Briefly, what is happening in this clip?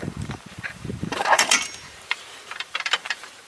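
Handling and movement noises in a small motorhome.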